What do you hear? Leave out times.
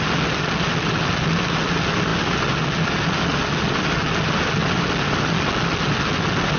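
Cessna 172N's four-cylinder Lycoming engine and propeller running steadily in flight, heard from a camera mounted outside the aircraft and mixed with the even rush of the airflow.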